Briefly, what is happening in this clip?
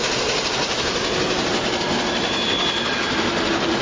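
Steam locomotive at the head of a train approaching and passing.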